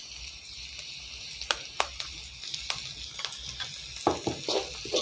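Sliced onions and carrots sizzling in oil in an aluminium wok as they are sautéed to soften. A few light metal clicks, then a quick run of stirring strokes from a slotted metal spoon near the end.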